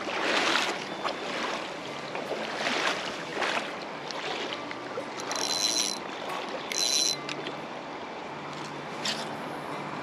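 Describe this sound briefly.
Steady rush of a shallow, fast river over rocks.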